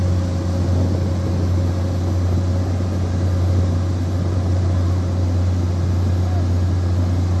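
Komatsu hydraulic excavator's diesel engine running steadily, a constant low drone. Near the end it is cut off by a sudden loud boom.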